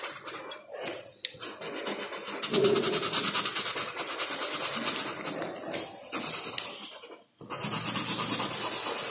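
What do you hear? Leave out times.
Felt-tip marker colouring in on paper.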